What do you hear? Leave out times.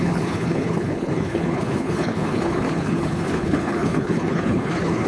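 Bus engine running steadily at cruising speed with road and wind rush coming in through the open window, a constant engine hum over the noise.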